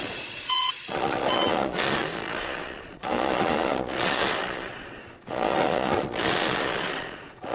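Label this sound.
heart monitor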